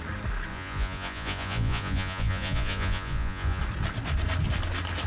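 Fresh ginger root being grated on a small hand grater, rhythmic rasping strokes several a second.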